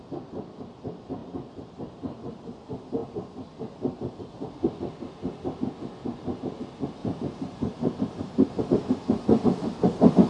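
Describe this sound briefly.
A Kitson-built steam tank locomotive working past with a steady rhythm of exhaust beats.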